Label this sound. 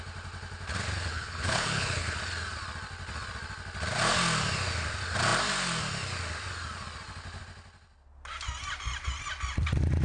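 motorcycle engine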